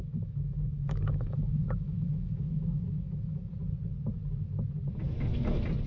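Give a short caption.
Volvo EC220 DL excavator's diesel engine running steadily with a deep rumble, broken by short louder noisy surges.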